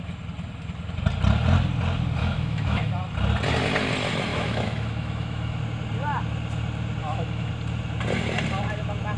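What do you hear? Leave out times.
A truck's engine running steadily at idle.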